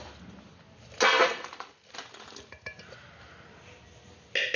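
Stainless steel kitchen vessels clattering as freshly boiled pigeon pea pods are tipped out of the pressure cooker pot into a steel colander: a loud clatter about a second in and another metallic clank near the end.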